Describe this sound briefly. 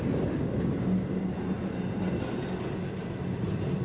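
Double-stack intermodal well cars of a CSX freight train rolling past close by: a steady heavy rumble and clatter of steel wheels on the rails, with faint high wheel squeal at times.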